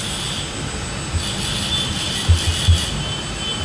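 Small servo motors in a robot's pan-and-tilt head whining faintly as the head tilts upward, over a steady background hum. Three soft low thumps come about two and a half seconds in.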